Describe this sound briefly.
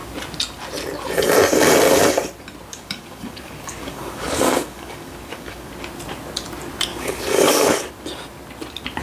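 People eating kalguksu noodles and dumpling pancake close to the microphone: soft chewing and small clicks throughout.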